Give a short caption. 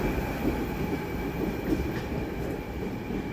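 SEPTA Market-Frankford Line train (M-4 cars) pulling out of the station.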